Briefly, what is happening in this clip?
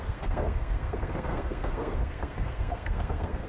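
Low wind rumble on the microphone with scattered light knocks and clicks.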